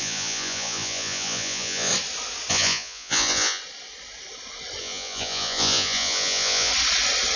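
Hot air rework gun blowing with a steady hiss, heating the board to burn off liquid flux. The hiss cuts out a little over one and a half seconds in and a few sharp clicks follow. A softer hiss then builds back gradually, with a couple more clicks.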